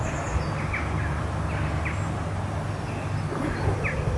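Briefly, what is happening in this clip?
Small birds chirping and singing in short calls with a few high trills, over a steady low hum.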